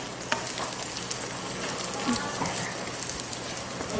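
Food frying in a nonstick pan, a faint steady sizzle, as a spatula stirs it, with a few small faint ticks.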